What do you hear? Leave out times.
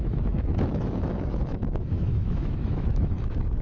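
Strong wind blowing across the camera microphone: a loud, continuous low rumble that rises and falls slightly in level.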